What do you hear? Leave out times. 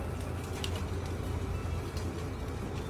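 Belt-driven sugarcane juice crusher running steadily with a low hum while sugarcane stalks are fed between its steel rollers, with scattered cracks as the canes are crushed.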